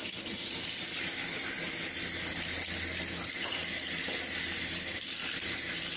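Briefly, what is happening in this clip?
Tap water running steadily into a stainless steel sink, pouring over a capuchin monkey's wet fur as he is bathed and rinsed.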